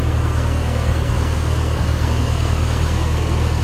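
Vehicle engine running with a steady low hum, heard from inside the cabin.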